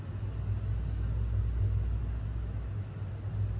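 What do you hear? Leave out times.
Interior running noise of a JR West 321 series electric commuter train, heard inside an unpowered trailer car (SaHa 321-31): a steady low rumble of wheels on the rails with the car body's hum, at an even level throughout.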